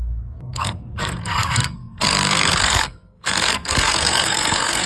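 DeWalt cordless impact wrench running lug nuts onto a wheel: a few short bursts, then two longer runs of about a second each, each stopping abruptly.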